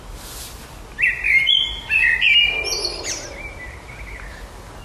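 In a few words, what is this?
bird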